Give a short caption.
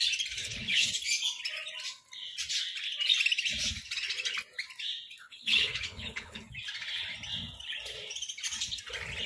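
Several pet budgerigars chirping and chattering without a break, with a few low thumps among the calls.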